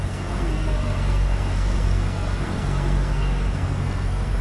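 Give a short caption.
Road traffic with double-decker bus engines running in a steady low rumble, broken by a few short hisses.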